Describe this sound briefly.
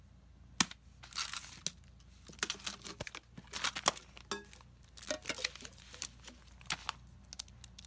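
Small toys being handled and set down on a paper sheet: scattered sharp clicks and knocks of plastic fidget toys and metal putty tins, with short bursts of paper rustling.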